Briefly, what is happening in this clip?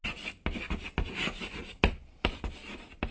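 Chalk writing on a chalkboard.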